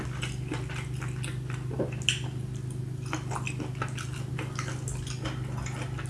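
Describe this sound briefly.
Someone chewing and gnawing meat off a grilled beef rib: many small mouth clicks and smacks.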